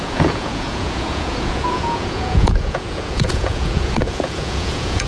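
Handling noise from a caught trout, a landing net and tackle: about six sharp clicks and knocks spread out, the loudest a little past the middle, over a low background rumble.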